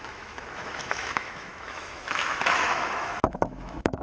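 Ice hockey skate blades scraping across the ice, with light stick-on-puck clicks, then a burst of sharp knocks about three and a half seconds in as a puck strikes the camera sitting on the ice and knocks it over.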